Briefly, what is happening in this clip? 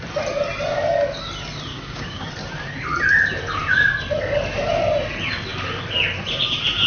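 Chinese hwamei singing.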